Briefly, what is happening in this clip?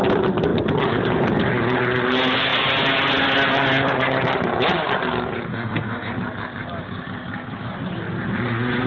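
Mazda 3 with a 20B three-rotor rotary engine accelerating hard, its pitch climbing in repeated sweeps and dropping at each gear change. It is loud throughout.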